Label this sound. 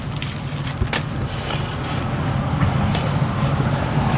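road traffic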